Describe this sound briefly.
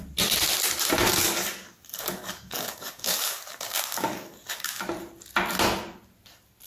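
Kitchen scissors cutting through the crisp golden crust of a baked focaccia in repeated crunching snips, with the baking paper under it crinkling as the pieces are cut and moved. The cutting comes in runs with short pauses between them.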